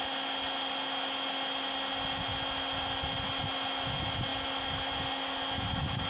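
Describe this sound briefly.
Electric heat gun running steadily, its fan blowing with a constant high whine. It is playing hot air over sanded polyethylene to melt out the sanding marks and bring back the colour.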